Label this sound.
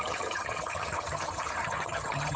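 boiling curry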